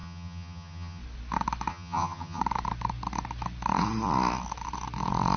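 Shih Tzu snoring in its sleep. About a second in, a run of rapid fluttering snores starts, followed by two longer drawn-out snores near the end.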